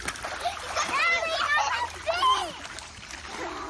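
Water splashing and sloshing in a small inflatable pool as children swim and play, with high children's calls and squeals from about one to two and a half seconds in.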